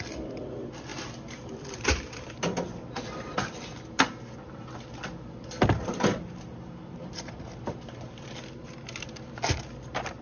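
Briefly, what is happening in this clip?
Checkout-counter handling.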